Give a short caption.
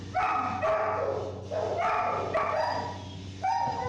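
Dog yipping and whining in a run of short, high-pitched cries, one after another.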